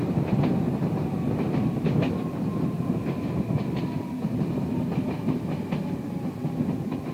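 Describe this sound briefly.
Passenger train running on a curving line: a steady rumble of wheels on rails with scattered clicks from the track.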